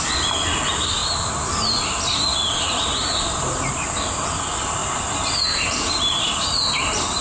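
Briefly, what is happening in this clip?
Birds chirping in quick, repeated calls over a steady high-pitched insect drone.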